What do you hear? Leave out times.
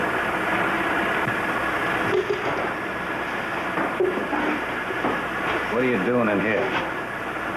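Shop machinery running with a steady, even drone.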